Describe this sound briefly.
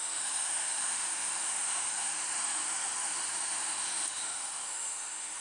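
Electric heat gun switched on, its fan motor whining with a steady rush of air.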